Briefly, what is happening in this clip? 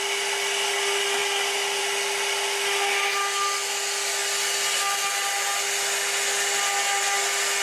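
CNC router spindle running with a steady high whine while its small bit carves a relief pattern into a wooden panel, over the hiss of wood being cut. The cutting noise swells and eases as the bit moves through the wood.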